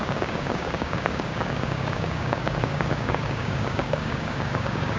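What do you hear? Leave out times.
Steady rain falling on forest foliage, a continuous patter with many individual drops ticking.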